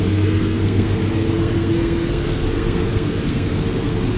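Isuzu Giga FVZ self-loader truck driving at a steady speed, heard inside the cab: a steady low drone of the diesel engine and road noise.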